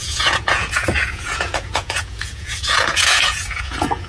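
Paper pages of a planner sticker book handled and turned: several light taps and clicks in the first two seconds, then the rustle of a page being turned about three seconds in, the loudest part.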